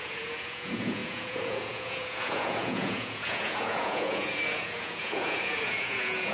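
Steel trowel scraping and spreading wet concrete in repeated swishing strokes, about one a second.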